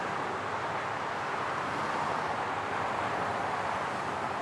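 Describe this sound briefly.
Highway traffic: a steady wash of tyre and engine noise from passing vehicles, swelling and easing.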